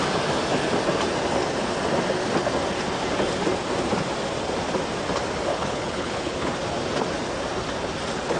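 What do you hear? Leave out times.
Metre-gauge steam train, the 230T E327 tank locomotive and its coaches, rolling slowly past, wheels clacking over the rail joints.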